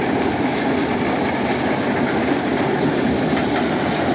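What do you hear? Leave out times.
Farm machinery running steadily during a maize harvest.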